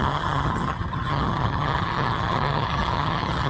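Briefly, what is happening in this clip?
Skis hissing and scraping over groomed snow during a downhill run, with wind rushing over the microphone.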